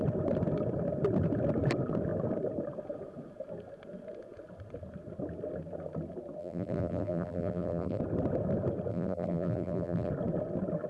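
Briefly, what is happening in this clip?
Underwater sound through a camera housing on a scuba dive.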